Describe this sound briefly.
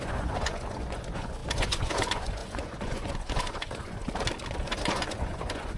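Hitway BK10S folding fat-tyre e-bike riding down a rough, rocky descent: tyres crunching over stones and the bike clattering with many irregular knocks and rattles over a constant low rumble.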